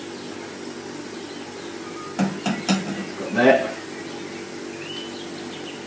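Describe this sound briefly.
Amber ale being drawn from a keg fridge's beer tap into a glass over a steady low hum.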